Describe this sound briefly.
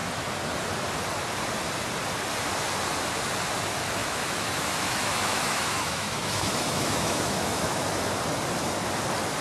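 Small waves breaking and washing up on a sandy beach.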